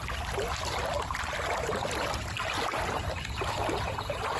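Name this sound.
wading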